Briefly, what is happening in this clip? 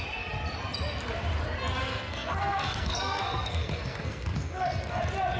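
A basketball dribbled on a hardwood gym floor, its bounces echoing in a large hall, under a constant mix of players', coaches' and spectators' voices shouting and calling.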